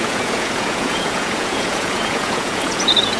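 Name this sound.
water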